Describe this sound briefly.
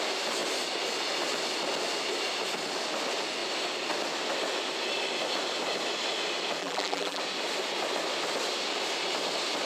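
Container freight train hauled by an EF210 electric locomotive, passing close by: a steady loud rumble and clatter of wagon wheels on the rails.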